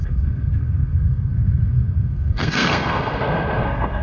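A single gunshot from a long gun about two and a half seconds in, its report trailing off over about a second as it echoes off the valley walls.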